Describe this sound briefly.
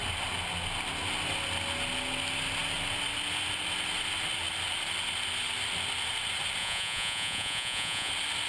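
2014 Ford Focus ST at speed on a rain-soaked track: a loud, steady wash of tyre spray, rain and wind over its 2.0-litre turbocharged four-cylinder, whose faint pitch rises again and again as it accelerates.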